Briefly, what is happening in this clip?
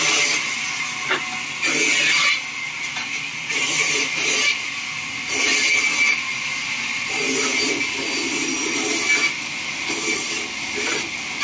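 Homemade band sawmill running with a steady hum and a high whine.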